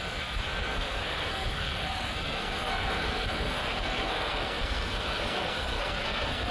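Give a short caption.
Boeing 787-9 jet engines running at power for the takeoff roll.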